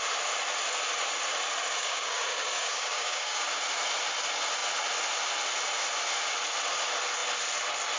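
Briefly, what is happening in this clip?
Twin safety valves of an LSWR M7 0-4-4 tank steam locomotive blowing off: a loud, steady hiss of escaping steam, the sign that the boiler has reached full working pressure.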